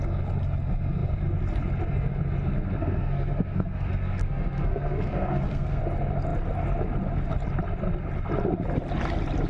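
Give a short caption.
A trolling boat's engine and propeller, heard underwater as a steady hum, with water rushing and bubbling past the towed camera and scattered small clicks.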